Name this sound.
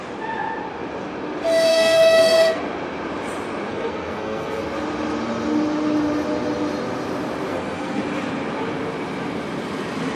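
train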